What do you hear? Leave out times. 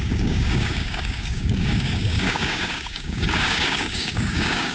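Touring skis hissing through fresh snow on a downhill run.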